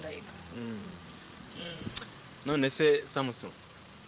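Conversational speech in short phrases, with a low steady rumble underneath.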